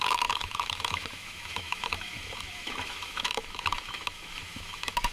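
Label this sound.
fire hose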